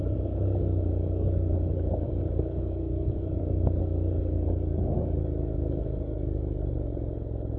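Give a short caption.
Honda NC700's parallel-twin engine running as the motorcycle rides a gravel track, with a low rumble and scattered clatter from the tyres and bike on the rough surface.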